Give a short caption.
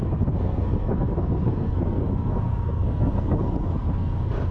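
A road vehicle in motion: a steady low engine and road rumble with wind buffeting the microphone.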